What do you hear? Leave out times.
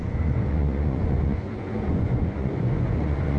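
Great Western Railway High Speed Train with Class 43 diesel power cars running along the platform and away.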